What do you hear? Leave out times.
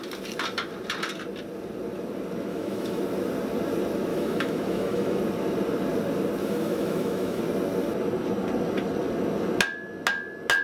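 Hammer blows on a glowing Damascus billet on the anvil, setting the forge weld that joins the stacked billets into one piece.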